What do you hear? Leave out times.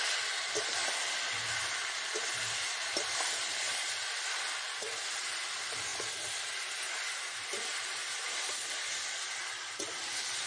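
Soaked dried jujubes (kul) frying in hot mustard oil in a karahi, a steady sizzle as the wet fruit hits the oil.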